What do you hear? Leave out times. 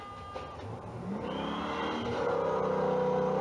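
Rally cars driving at speed on a gravel stage, engines revving up and down through the gears as they approach and pass.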